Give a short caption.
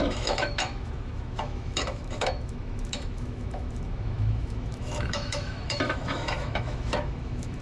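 Metal clinks and taps of a steel pry bar against a Hyundai Veloster N's exhaust pipe and its fittings, coming in irregular clusters, over a steady low hum.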